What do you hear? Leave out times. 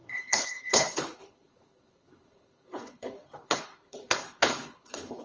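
A toddler tapping and banging a small utensil and her hands on a plastic high chair tray.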